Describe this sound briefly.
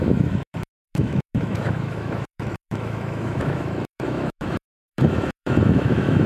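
Vehicle engine running and pulling away from a standstill, with rising road and wind noise as it picks up speed.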